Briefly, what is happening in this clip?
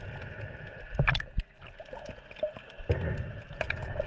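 Sea water sloshing and splashing in uneven swells, with many scattered small clicks and knocks.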